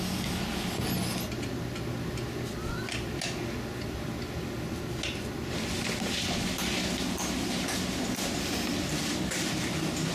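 Scattered light clicks and taps of a screwdriver, a silicone tube and a plastic mounting plate being handled, more of them in the second half, over a steady low hum.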